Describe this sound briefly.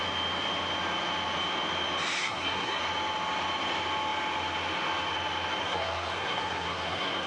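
Several Southern Pacific diesel locomotives and their freight train passing close by: engines running with a low steady rumble and wheels rolling on the rail.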